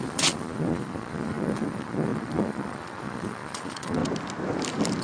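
Wind rumbling on the microphone, with uneven footsteps and a few sharp clicks, the loudest click about half a second in.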